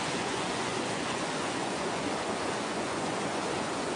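Creek water rushing steadily over rocks and small rapids.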